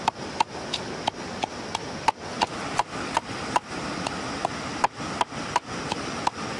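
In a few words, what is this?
food chopping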